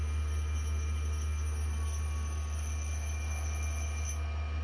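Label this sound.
grinding wheel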